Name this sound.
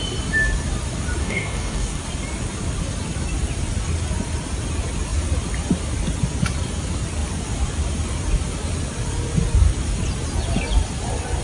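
bird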